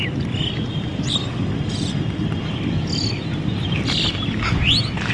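Bare feet wading and splashing through shallow floodwater, a few soft splashes over a steady low rumble, with short high chirps scattered through.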